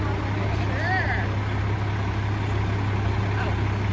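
A fire truck's diesel engine idling with a steady low hum. Faint voices are heard over it about a second in.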